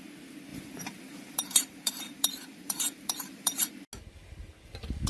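A metal spoon clinks and scrapes against a plate and the rim of a pan as beaten egg is scraped into the pan, making a quick run of sharp clinks. About four seconds in the sound cuts abruptly to a low rumbling noise.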